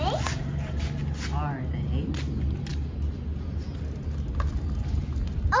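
Brief high-pitched vocal sounds from a young child over a steady low rumble, with a few light clicks.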